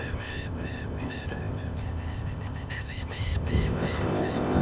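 A bird calling in quick series of short, high, rise-and-fall calls, several a second, over a faint steady low rumble; the calls thin out near the end.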